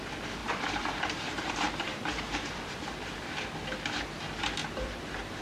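A large, stiff-stemmed leaf rustling in the hands as it is rolled and pushed down inside a glass vase. It comes as a run of short, irregular rustles and scrapes.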